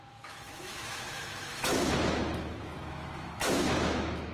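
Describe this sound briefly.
AR-15 rifle fired semi-automatically, about twenty single shots, each echoing in an indoor range. One shot comes first.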